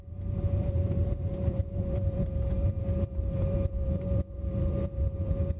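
Cabin noise of an Embraer 195 on its landing roll-out: a heavy low rumble from the wheels and engines, with a steady engine whine that falls slightly in pitch as the jet slows.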